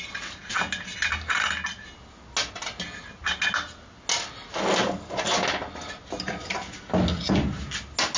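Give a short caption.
Small irregular metallic clicks and scrapes as the brass air-valve nipple is turned out by hand from the back of a pressure tank (hydraulic accumulator), with a few duller knocks of the tank being handled.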